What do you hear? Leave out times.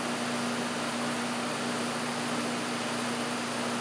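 Goodman packaged heat pump starting up in heat mode in very cold weather.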